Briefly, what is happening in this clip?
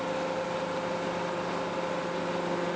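A 500-ton hydraulic press's pump runs with a steady, loud hum while the ram crushes a stack of plywood. Four sharp cracks come as the compressed plywood bursts apart.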